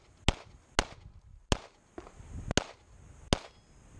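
A CZ75 Shadow pistol firing seven shots at an uneven pace, about half a second to a second apart.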